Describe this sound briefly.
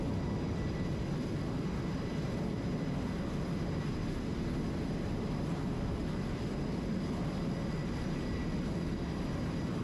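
F/A-18 jet engines running steadily: a loud, even rush of noise with several steady, high whine tones over it.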